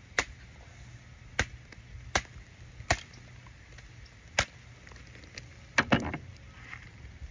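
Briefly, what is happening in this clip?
Machete chopping into a water coconut.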